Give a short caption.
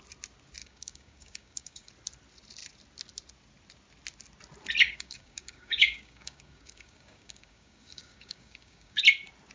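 Budgerigar pecking seeds from a hand-held millet spray.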